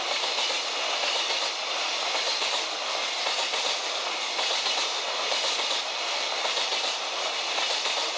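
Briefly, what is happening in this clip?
Freight train of flat wagons loaded with long steel rails rolling past close by, hauled and banked by EF210 electric locomotives.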